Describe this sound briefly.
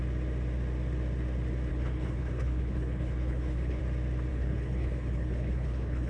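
A large engine idling with a steady, low drone.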